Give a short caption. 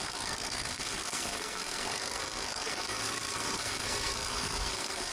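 Stark Varg electric dirt bike being ridden over bumpy ground: a steady electric motor whine under chain and running-gear noise.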